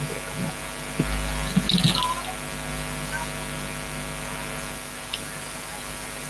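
Steady electrical mains hum, with a short cluster of sharp clicks and knocks about two seconds in and a single click a little before it.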